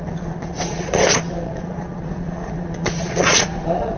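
Two brief rustles, about two seconds apart, from a small spiral notebook and pen being handled, over a faint steady hum.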